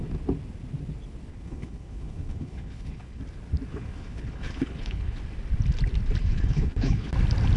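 Kayak paddle strokes dipping and splashing in the river, with the low rumble of wind on the camera microphone that grows louder in the second half.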